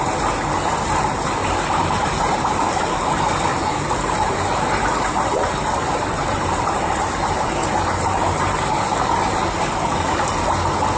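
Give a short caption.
Steady rushing noise of flowing water, even throughout with no distinct events.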